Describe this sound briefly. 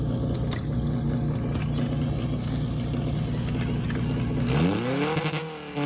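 Portable fire pump's engine running hard at high revs.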